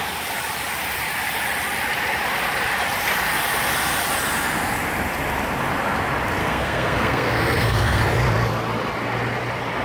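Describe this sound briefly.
Motor vehicles passing close by over steady road noise.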